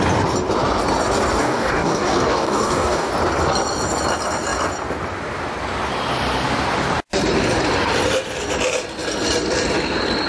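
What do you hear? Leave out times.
Electric street trams passing close on street track: wheels rumbling and clattering over the rails, with street traffic in the background.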